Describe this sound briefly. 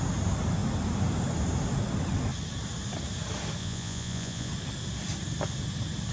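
Steady high-pitched insect chorus, gently pulsing, over a low rumble.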